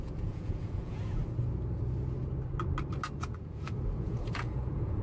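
Steady road and engine rumble heard inside the cabin of a 2015 Toyota Camry while driving. A quick run of light clicks comes a little past the middle, and one more about a second later.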